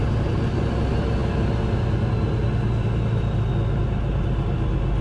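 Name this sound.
truck engine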